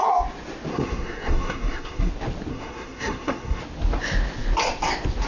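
A sharp knock as the bat strikes the stuffed lion doll, followed moments later by a short voice sound. Then scattered knocks and low thumps of footsteps and movement across the floor.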